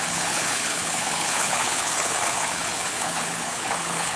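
Weighted push sled with a metal base sliding across concrete, a steady scraping hiss with no breaks.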